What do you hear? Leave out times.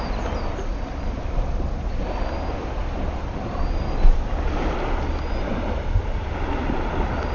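Wind buffeting the microphone: a rough, gusting rumble that rises and falls. In the last moment it gives way to the Voge 300 Rally's engine idling with a steady pulse.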